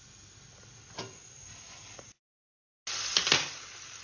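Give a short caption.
A stuffed aloo paratha frying on a hot pan, sizzling steadily, with a few sharp clicks from a spatula or spoon.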